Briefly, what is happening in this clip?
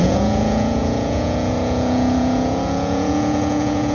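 Turbocharged 4.6-litre two-valve V8 of a New Edge Mustang GT drag car running with a loud, steady, low rumble.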